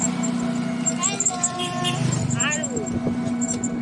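Steady running hum of a moving open-sided passenger vehicle, heard from aboard, with brief voices over it about a second in and again near three seconds.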